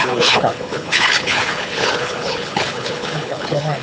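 Baby macaques calling with short, shrill squeals: two loud ones about half a second in and just after a second, then fainter calls.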